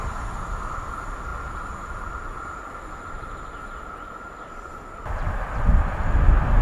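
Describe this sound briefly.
Pesa Impuls electric multiple unit running away down the line, its rail noise and steady high whine fading.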